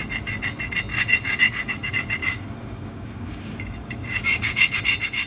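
A small abrasive stone rubbed in quick back-and-forth strokes over the top edge of a Vincent Rapide cylinder barrel's bore, lightly taking off burrs. The strokes pause for about a second and a half in the middle, start again, then stop near the end.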